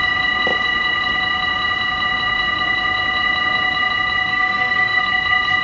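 Dutch automatic half-barrier level-crossing warning bells ringing steadily. Several bells sound at once and blend into one continuous high ringing of a few steady pitches, the signal that the crossing is closed for an approaching train.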